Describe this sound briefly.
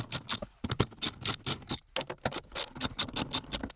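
Socket ratchet clicking as 13 mm bolts are wound out.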